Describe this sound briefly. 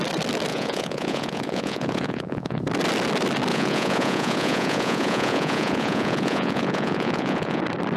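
Loud wind and road noise rushing around a moving car at highway speed, heard from inside the cabin.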